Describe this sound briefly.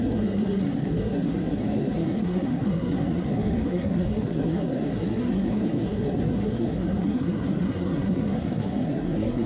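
Steady low droning noise, like a running fan or motor.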